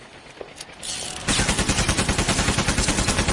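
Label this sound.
hammering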